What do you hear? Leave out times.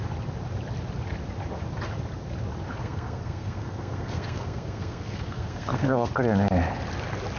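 Steady low rumble of wind on the microphone by the open sea.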